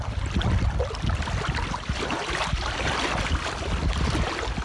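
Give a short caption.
Wind buffeting the microphone, a gusting low rumble, over choppy lake water lapping at the shore.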